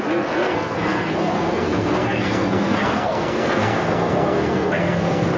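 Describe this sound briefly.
Speedway race car engines on a dirt oval, several cars revving and running past, their pitch rising and falling.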